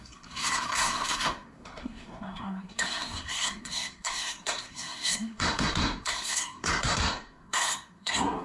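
A small metal saucepan clanking and scraping against a large stainless-steel stockpot as liquid is scooped and poured into the pot of dolma. The clanks come irregularly, and the loudest strikes fall in the second half.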